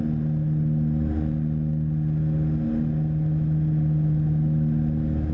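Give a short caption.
Britten-Norman BN-2 Islander's engine and propeller droning steadily, heard inside the cabin, with a slow uneven pulsing in the drone.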